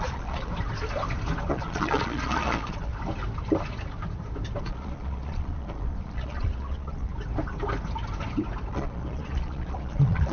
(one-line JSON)
{"title": "Platanias, Crete, amongst stones of the marina", "date": "2019-04-18 20:45:00", "description": "mics amongst the stones", "latitude": "35.52", "longitude": "23.91", "altitude": "1", "timezone": "Europe/Athens"}